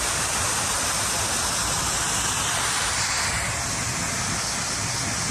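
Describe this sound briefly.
Targeted cryotherapy machine blasting a steady, loud hiss of cold spray onto the skin. It starts abruptly and holds an even level throughout.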